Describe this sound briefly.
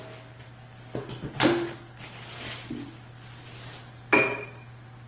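Metal pots and pans clanking and knocking together in a series of separate sharp strikes, some with a brief metallic ring, over a steady low hum.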